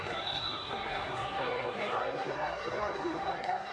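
Several voices of players and spectators calling and shouting over one another in a large indoor sports hall, with no clear words.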